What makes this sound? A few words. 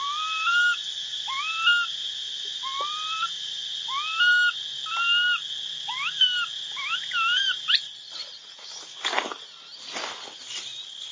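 monkey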